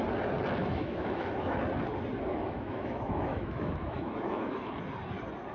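Engine noise of a display aircraft in flight, a broad steady rumble that slowly fades as the aircraft moves away.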